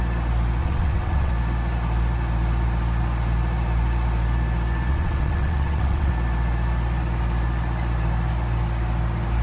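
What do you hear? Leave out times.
Belarus MTZ 820 tractor's four-cylinder diesel engine running steadily under load while pulling a disc plough, heard from inside the cab. The engine speed stays even throughout, with a thin steady whine above the engine note.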